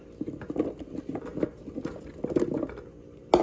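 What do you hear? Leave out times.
Wet raw potato slices being tipped from a plastic container onto paper towels: an irregular run of soft slaps and taps.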